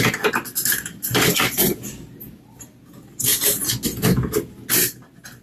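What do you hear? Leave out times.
Hand-handling noise of a drive bracket being fitted into a mini PC's metal case: irregular clicks, taps and scrapes of plastic and sheet metal.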